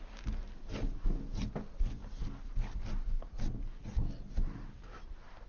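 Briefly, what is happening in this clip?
Hands kneading potato gnocchi dough of riced purple potato, egg and flour on a metal countertop: soft, irregular rubbing and scraping sounds.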